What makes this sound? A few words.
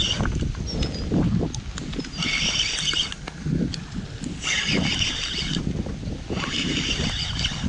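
fishing reel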